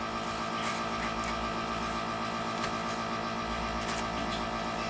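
A small machine running steadily: an even hum at one fixed pitch with a fast, regular rattle. A few faint clicks sound over it.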